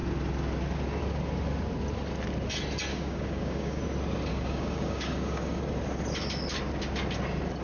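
Forklift engine idling steadily with a low hum, with light metal clinks near the end as a safety chain is handled.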